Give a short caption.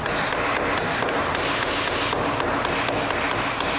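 Stud-welder dent pulling on a steel car door.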